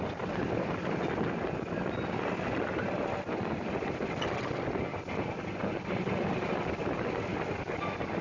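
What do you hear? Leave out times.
Steady rush of wind over the microphone mixed with road noise from a golf cart driving along a paved road at speed.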